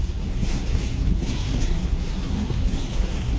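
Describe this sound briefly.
Covered goods wagons of a long freight train rolling past at close range, with a steady low rumble and dense, irregular rattling and clattering from the wheels and wagon bodies.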